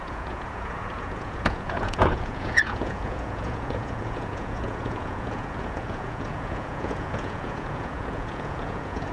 Soundscapes > Urban
46. PKO Half-Marathon, Szczecin, 31.08.2025
A recording of runners, running their half-marathon under our windows
ambience, marathon, people, shoes, town, cheering